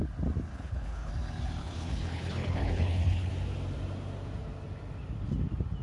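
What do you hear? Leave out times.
A minivan drives past close by.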